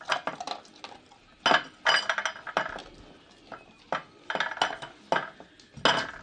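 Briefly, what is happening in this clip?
Metal muffin tin clanking and shifting on a wooden floor as a dog noses balls and toys out of its cups to get at the kibble beneath. Irregular clanks and knocks, some louder than others.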